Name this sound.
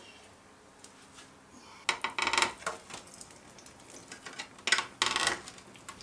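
gas forge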